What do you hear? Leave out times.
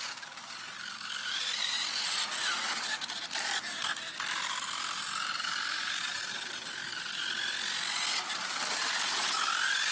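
Kyosho Maxxum FF radio-controlled buggy driving on asphalt. Its motor and drivetrain gears whine, rising and falling in pitch again and again as it speeds up and slows down, over a gritty rattle of gears and tyres.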